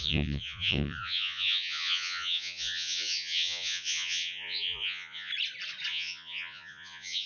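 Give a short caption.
A flock of budgerigars chattering.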